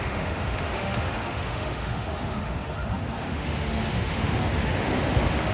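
Steady rush of surf on the beach, mixed with wind noise.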